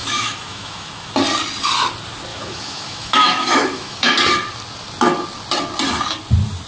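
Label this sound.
stirring spatula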